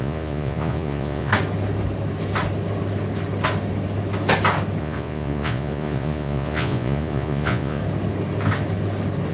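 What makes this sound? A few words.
tumble dryer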